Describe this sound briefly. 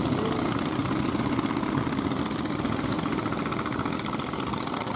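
Fishing boats' engines running steadily through breaking surf, a dense continuous rumble mixed with the wash of the waves.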